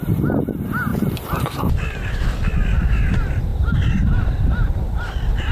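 A flock of birds calling, with harsh arched calls repeating and overlapping, growing more numerous about two seconds in, over low wind rumble on the microphone.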